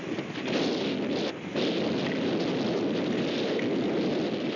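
Excavator's demolition grapple tearing into a brick building's gable: a dense crunching rumble of breaking timber and masonry, easing briefly about one and a half seconds in and stopping just before the end.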